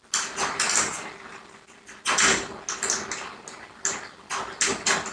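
Handling noise as parts are fitted onto a camcorder: a string of short scrapes and clicks, the loudest about two and a half seconds in.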